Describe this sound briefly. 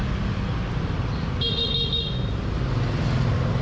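Steady road traffic rumbling past.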